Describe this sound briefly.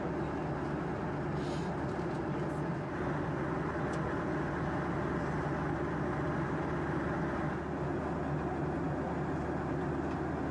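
Steady cabin noise of a Boeing 737-800 in flight: the rush of air over the fuselage mixed with the low hum of its CFM56 engines.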